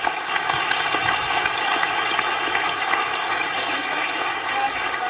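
Audience applauding, many hands clapping together steadily, easing off slightly near the end.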